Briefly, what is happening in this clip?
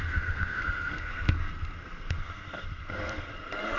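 KTM 85 SX two-stroke single-cylinder motocross engine revving hard under riding.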